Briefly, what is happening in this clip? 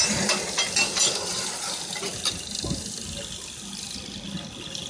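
A slow amusement-park rail ride in motion: a steady noisy rumble with a constant high whine.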